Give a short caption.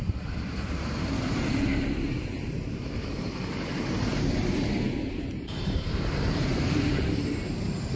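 A line of large farm tractors driving past one after another, their diesel engines swelling and fading as each goes by. The recording is sped up to double speed.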